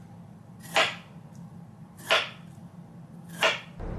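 Kitchen knife slicing through a soft red-wine-poached pear onto a plastic cutting board: four short swishing strokes about a second and a half apart.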